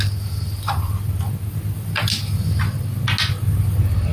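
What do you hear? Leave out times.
Irregular sharp clicks and ticks, about ten of them at uneven spacing.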